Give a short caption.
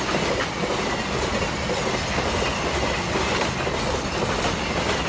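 Freight train behind a WAG-9 electric locomotive passing at speed.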